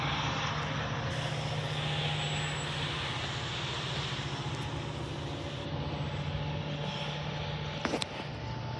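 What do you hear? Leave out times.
Metra bilevel commuter train passing close by: steady rumble of its steel wheels on the rails, with scattered clicks and a steady low hum.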